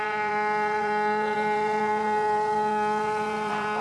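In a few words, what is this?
ship horn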